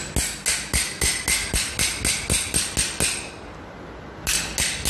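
Hammer striking a steel swaging punch driven into the end of a copper refrigerant pipe clamped in a flaring bar, expanding the pipe end so a pipe of the same size can slide into it for brazing. A quick run of about a dozen sharp blows, about four a second, then a pause of about a second and the blows start again near the end.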